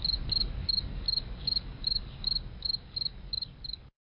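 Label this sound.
cricket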